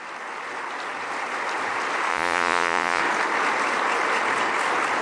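Large audience applauding, building up over the first two seconds and then steady.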